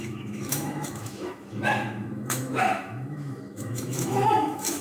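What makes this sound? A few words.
dog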